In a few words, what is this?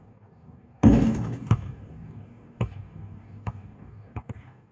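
basketball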